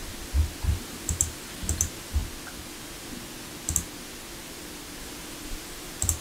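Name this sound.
computer mouse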